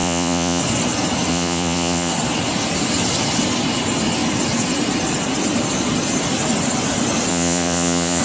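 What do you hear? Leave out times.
Steady engine and vehicle noise with faint high-pitched whines.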